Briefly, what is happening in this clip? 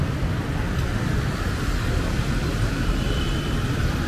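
Busy city street traffic rumbling steadily, with a few short, high horn beeps sounding now and then.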